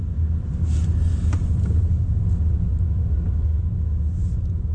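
Steady low rumble of a car driving on a wet road, heard from inside the cabin: engine and tyre noise. A faint click about one and a half seconds in.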